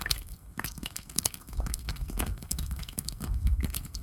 Weak Water Dripping
dripping, drops, nature, water